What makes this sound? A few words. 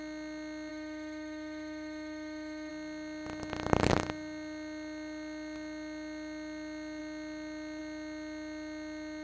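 tape hum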